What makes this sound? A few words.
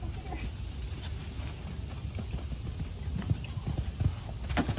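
horse hooves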